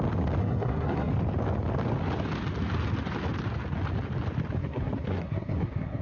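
Wind blowing across the microphone, an uneven rushing noise in gusts.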